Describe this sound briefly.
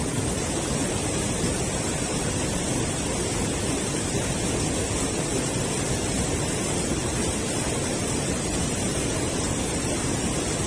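River water rushing steadily over a low concrete weir, an unbroken wash of noise.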